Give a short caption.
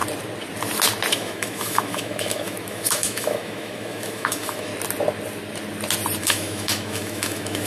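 Damp sphagnum moss rustling and a thin clear plastic cup crackling as the moss is packed and pushed around an orchid by hand.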